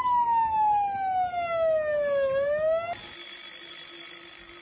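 Police siren wailing in a slow sweep, falling in pitch and then starting to rise again, cut off about three seconds in. A steady electric bell takes its place.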